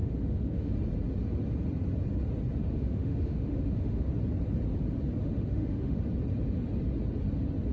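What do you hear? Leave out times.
Steady low roar of a Thai Smile Airbus A320's jet engine and the airflow over the airframe, heard from inside the cabin beside the wing.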